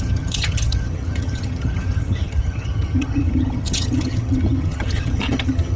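Honeycomb being crushed and squeezed by hand: faint, wet crackling and squishing of wax comb, with scattered sharp clicks and a few low thumps.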